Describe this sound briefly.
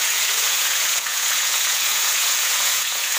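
Pieces of mackerel tuna (ikan tongkol) deep-frying in hot oil in a wok: a loud, steady sizzling crackle.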